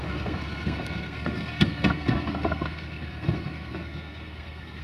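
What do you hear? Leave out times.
UTB 445 tractor's diesel engine running steadily while it tows a two-wheeled trailer, fading as it moves away.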